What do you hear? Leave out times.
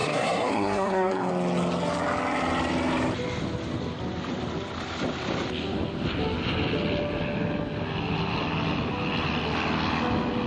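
Piston engines and propellers of light single-engine aircraft flying low passes.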